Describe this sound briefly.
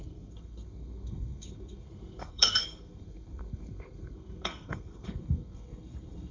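Domestic tabby cat grooming herself, with faint licking and nibbling at her fur. A few sharper clicks stand out.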